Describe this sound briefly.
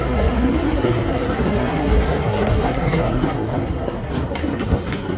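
Diesel-hauled passenger train heard from an open carriage window: the coaches rumble and the wheels clatter over the rail joints.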